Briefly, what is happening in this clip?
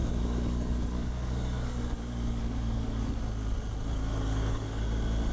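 BMW R 1250 GS HP's boxer-twin engine running under way on the move. Its pitch rises and falls slowly as the throttle opens and closes through the bends.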